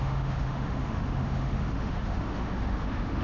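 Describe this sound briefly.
City road traffic heard from a park: a steady rumble of passing vehicles.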